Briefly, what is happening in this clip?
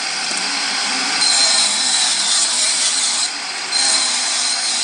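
Homemade bench-mounted circular table saw ripping wooden boards lengthwise. A high, steady whine runs throughout.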